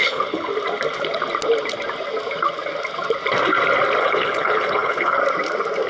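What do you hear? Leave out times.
Scuba diver breathing through a regulator underwater.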